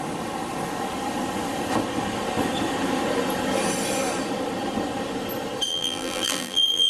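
Chikuho Electric Railway tram, car 3004, pulling in alongside a station platform and slowing, its wheels and running gear rumbling steadily. From about five and a half seconds in, a high squeal rises as it comes to a stop.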